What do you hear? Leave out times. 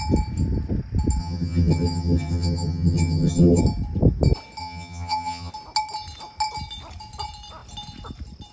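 Livestock bells clinking over and over with a ringing tone.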